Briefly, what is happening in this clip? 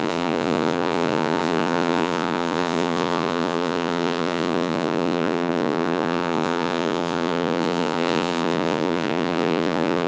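NASCAR Cup Series stock cars' V8 engines running at racing speed on track: a steady, dense engine drone with the pitch gliding up and down.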